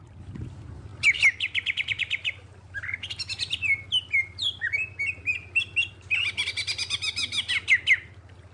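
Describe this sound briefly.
Cucak ijo (green leafbird) singing loudly in bursts: fast rattling trills alternating with slurred, bending whistled notes.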